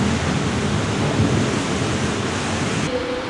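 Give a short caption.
Steady rushing noise with no clear pitch.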